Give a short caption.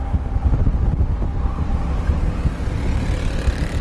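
Stock race car's engine running hard at speed, heard loud from inside the cockpit.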